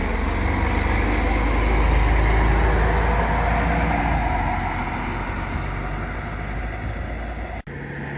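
Three-axle double-decker coach's diesel engine running as it drives past close by and pulls away, loudest about two seconds in, then slowly fading. The sound cuts off abruptly near the end.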